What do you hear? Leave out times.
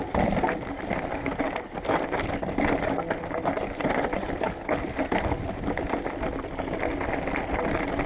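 Mountain bike rolling fast down a loose rocky trail: tyres crunching over rock and gravel, with constant rattling and knocking from the bike as it takes the bumps, heard close up from a camera mounted on the bike or rider.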